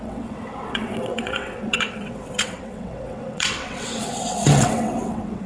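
A handful of small, sharp plastic clicks and knocks from handling a USB cable and an opened power bank as the cable's plug is fitted into the power bank's new USB port and the unit is set down on the bench; the loudest knock comes near the end.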